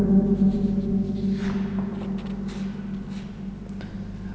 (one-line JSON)
{"title": "chamber cistern, wine cellar, Maribor - words, echo", "date": "2014-10-10 11:40:00", "latitude": "46.56", "longitude": "15.65", "altitude": "274", "timezone": "Europe/Ljubljana"}